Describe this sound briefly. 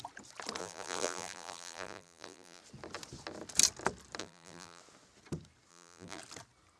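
Smallmouth bass being landed at the side of a small boat.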